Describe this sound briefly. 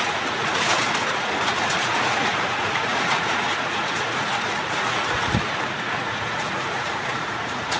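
Heavy rain falling on corrugated metal roofs, a steady, even hiss.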